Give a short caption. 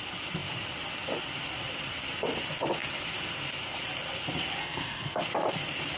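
Chopped shallot and garlic sizzling in oil in a nonstick frying pan.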